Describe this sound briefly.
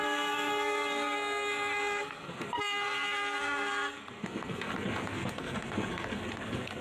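Indian Railways passenger train running past close by. There are two long blasts of its horn.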